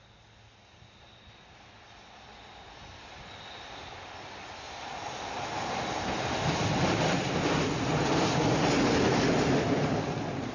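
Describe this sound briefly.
A single electric locomotive running light passes.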